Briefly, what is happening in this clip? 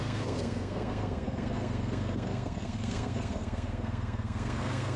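Honda 420 ATV's single-cylinder four-stroke engine running under way, its pitch rising and falling with the throttle.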